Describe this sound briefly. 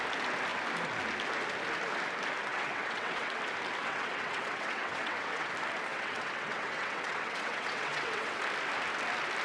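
Large concert-hall audience applauding steadily.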